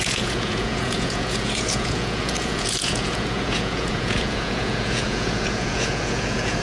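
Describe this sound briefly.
Crunchy bites and chewing of a fresh lettuce-leaf wrap close to the microphone.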